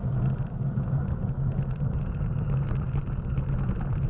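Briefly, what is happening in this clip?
Riding noise of a mountain bike: wind rushing over the microphone and tyres rolling on gravel and dirt trail, with scattered rattles and clicks from bumps.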